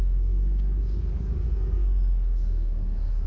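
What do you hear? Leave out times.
Steady low rumble of wind and road noise on a roof-mounted microphone as the vehicle rides slowly along a street.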